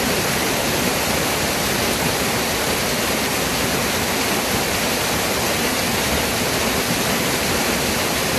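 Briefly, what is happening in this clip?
Waterfall pouring over a rock ledge into a pool, a constant even rush of water.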